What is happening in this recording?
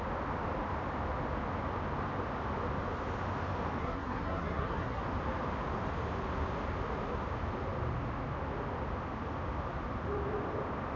City streets from far away
Recorded from a window. You hear noises from the city, mostly the sound from cars on big street.
Recorded in Genoa, Italy.
field, ambient, field-recording, noise, ambiance, atmo, Italian, atmos, streets, city, town, recording, car, traffic, general-noise, Italy, street, atmosphere, down-town, background, soundscape, cars, ambience, background-sound, atmospheric